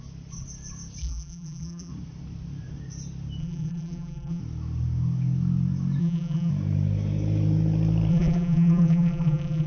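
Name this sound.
vehicle engine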